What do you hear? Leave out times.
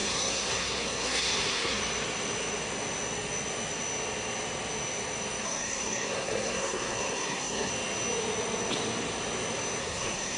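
Steady hum and hiss of running dairy processing machinery in a cheese plant.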